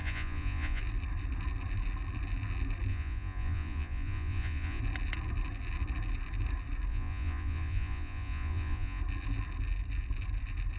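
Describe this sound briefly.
Wind buffeting an action camera's microphone on a track bike racing at speed: a loud, steady low rumble, with scattered sharp clicks.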